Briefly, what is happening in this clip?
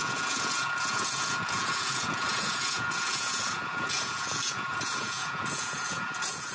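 Wood lathe running with a steady high motor whine, over a rough scraping noise dotted with many quick irregular ticks.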